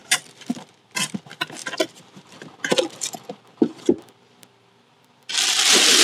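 Paperboard box flaps being folded shut and the boxes slid and set down on a table: a scatter of light taps and scrapes. After a short pause, a plastic bag rustles loudly near the end.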